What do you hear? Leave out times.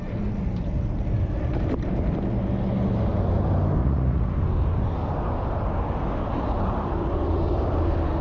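Wind rushing over a GoPro action camera's microphone while cycling, with road traffic passing alongside.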